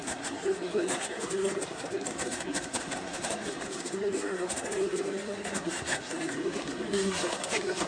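Graphite pencil scratching on paper in quick, irregular sketching strokes.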